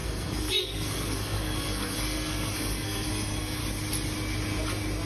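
A vehicle engine idling: a steady low rumble with a constant hum over it.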